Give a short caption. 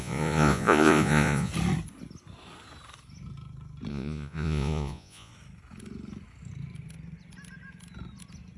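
Leopard snarling and growling.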